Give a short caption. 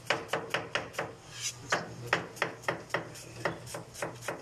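Chef's knife rapidly shredding cabbage on a plastic cutting board.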